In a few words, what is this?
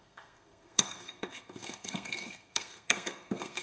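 spoon stirring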